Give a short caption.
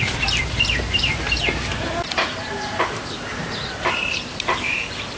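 Chickens clucking and calling, with a rooster crowing.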